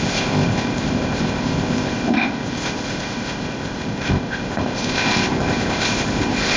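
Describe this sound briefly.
Plastic wrapping crinkling and a cardboard box rustling as a boxed cookware casserole is unpacked by hand.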